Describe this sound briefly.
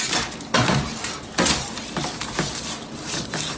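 Latex-gloved hands rubbing an oily herb marinade into a piece of beef in a stainless steel roasting pan.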